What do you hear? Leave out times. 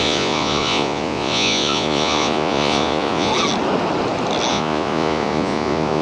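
Surf breaking and washing over the boulders of a rock breakwater, a steady loud wash of waves.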